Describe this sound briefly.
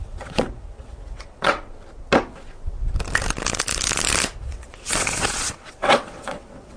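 Tarot cards being shuffled and handled: scattered soft taps and card snaps.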